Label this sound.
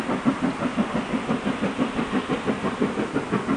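steam locomotive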